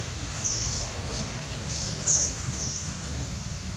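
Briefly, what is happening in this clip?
Small birds chirping in short, high notes, repeating irregularly over a steady low outdoor rumble, with a few brief knocks.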